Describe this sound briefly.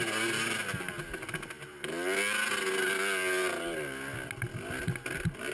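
Dirt bike engine revving up and down over and over as it climbs a rocky, rutted trail, with occasional sharp knocks.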